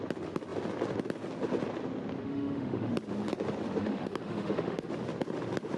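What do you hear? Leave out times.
Fireworks display: a rapid, unbroken run of bursting shells and crackling reports.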